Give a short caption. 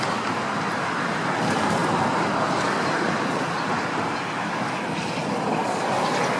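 Steady road traffic noise, swelling and easing as vehicles pass.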